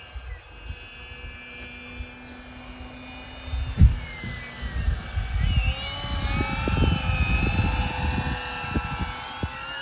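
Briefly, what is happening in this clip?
Electric E-flite Maule M-7 1.5 m RC model plane flying past: the motor and propeller whine, its pitch sliding up and down with the passes and throttle changes.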